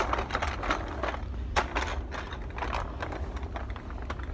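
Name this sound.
shopping cart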